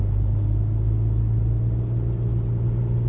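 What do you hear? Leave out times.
Semi truck's diesel engine running steadily from inside the cab as the truck rolls at low speed.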